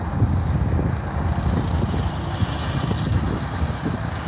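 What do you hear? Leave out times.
Wind buffeting the microphone.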